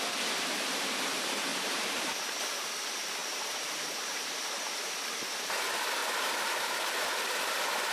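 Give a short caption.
Water from a tiered limestone waterfall cascading into pools: a steady rushing noise that changes character a few times.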